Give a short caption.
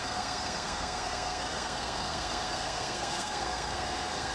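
Tsugami BU26-SY Swiss-type CNC lathe running a cycle.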